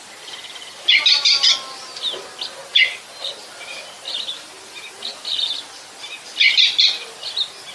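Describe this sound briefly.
Oriental magpie-robin singing.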